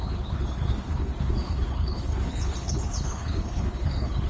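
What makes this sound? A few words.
songbird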